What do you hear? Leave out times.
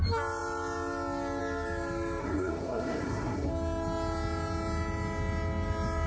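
Diesel freight locomotive air horn sounding a long, loud multi-note chord over a heavy pulsing engine rumble.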